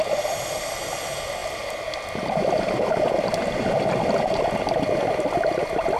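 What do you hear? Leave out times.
Scuba diver breathing through a regulator underwater.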